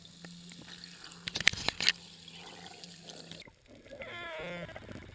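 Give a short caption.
Underwater sound picked up through a camera housing: a steady low hum and water noise.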